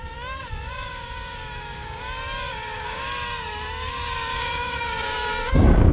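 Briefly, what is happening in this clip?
A micro 113 mm quadcopter's Racerstar 1306 brushless motors on a 3S battery spin up and fly overhead. They make a buzzing whine of several tones that wavers constantly up and down in pitch with the throttle.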